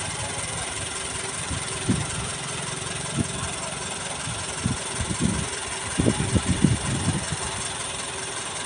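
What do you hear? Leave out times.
Transit concrete mixer truck's diesel engine running steadily at a distance while its drum turns and discharges concrete down the rear chute, over a steady hiss. Irregular low thumps come and go several times.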